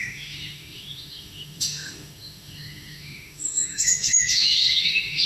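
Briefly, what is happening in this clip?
Birds chirping and singing in bursts of quick, sweeping phrases.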